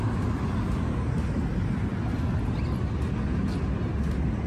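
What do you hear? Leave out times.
Steady city traffic noise, a continuous rumble and hiss of passing road vehicles.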